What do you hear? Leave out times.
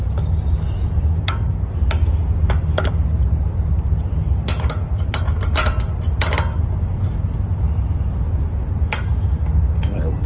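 Hex T-wrench tightening the mounting bolts of a metal gate lock: scattered, irregular sharp metallic clicks and taps, over a steady low rumble.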